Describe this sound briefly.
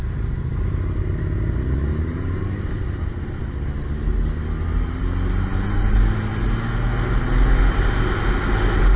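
Motorcycle engine pulling away.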